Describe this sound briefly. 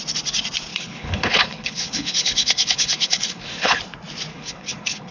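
A small brush scrubbing a motorbike brake caliper part.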